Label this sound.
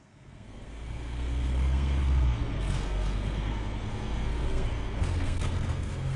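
bus engine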